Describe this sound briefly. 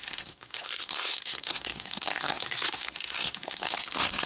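Wrapper of a football trading-card pack being torn open and crinkled by hand, in two long spells of ripping and rustling.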